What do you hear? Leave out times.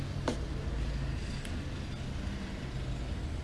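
Cardboard picture frame being handled and turned over on a tiled floor.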